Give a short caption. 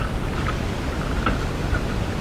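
Canoe paddle strokes with water splashing and dripping, muffled by a waterproof camera housing.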